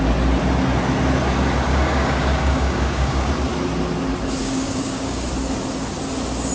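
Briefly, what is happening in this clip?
Taiwan Railways DR1000-series diesel multiple unit moving slowly past along the platform, its diesel engine giving a steady low hum.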